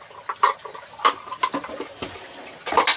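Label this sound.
dishes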